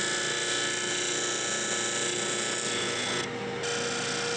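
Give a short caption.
Belt grinder running with a metal knife liner pressed against the abrasive belt to shape it. A steady grinding hiss rides over the motor's hum and breaks off briefly several times as the piece is lifted off the belt.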